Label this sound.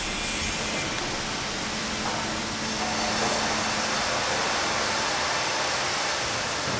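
machinery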